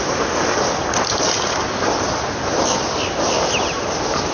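Steady outdoor background noise with a few faint, short, high-pitched chirps or rustles; no gunshot.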